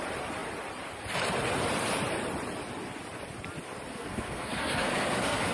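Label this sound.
ocean waves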